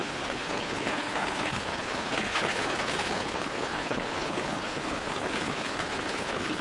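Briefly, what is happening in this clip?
Steady rush of wind noise on a motorcycle-mounted camera at road speed. Faint motorcycle engine notes show through, rising in pitch a few times.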